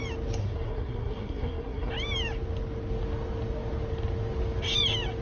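A 10-to-15-day-old Korean shorthair kitten gives three high-pitched mews about two seconds apart, each rising and then falling in pitch, over a faint steady hum.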